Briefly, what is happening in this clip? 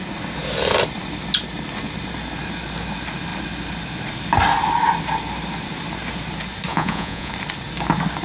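Cooking sounds from a pot of egg-drop soup on a gas stove: scattered knocks and clicks of a wooden spoon against the pot as the soup is stirred, over a low steady background.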